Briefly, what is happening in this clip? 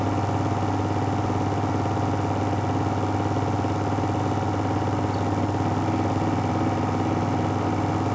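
Film projector running steadily: a constant motor hum and mechanism drone that does not change.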